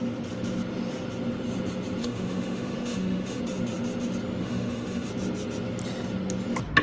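Avalico electric nail drill running at a steady speed with a bullet-shaped diamond bit, pushing back and lifting the cuticle: a constant motor hum at one pitch over rough scraping. The hum stops near the end.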